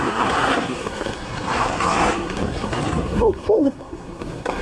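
Skis scraping over hard, crusty snow, the scrape swelling and fading with each turn, mixed with wind on the helmet camera's microphone. About three and a half seconds in, a short two-note "oh, oh" exclamation cuts through.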